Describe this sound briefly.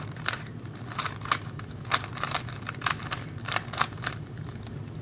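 Plastic clicking and clacking of a 3x3 Rubik's Cube's layers being turned quickly by hand, in irregular flurries of turns with a few brief pauses. A steady low hum runs underneath.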